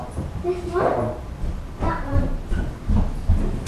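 Short wordless vocal sounds, then a single sharp clunk near the end as a laundry machine's lid or door is handled.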